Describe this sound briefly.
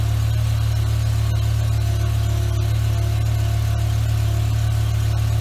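BMW E63 M6's S85 V10 engine idling steadily, with its exhaust valve open.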